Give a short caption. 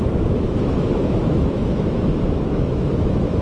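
Wind buffeting the microphone over surf breaking on a rocky shore: a steady rushing noise.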